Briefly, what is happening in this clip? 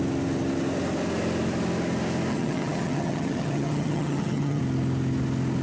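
Motorboat engine running with a steady drone, its pitch shifting a few times.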